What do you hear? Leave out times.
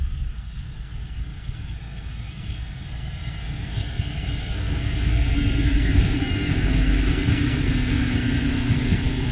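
Diesel train running past.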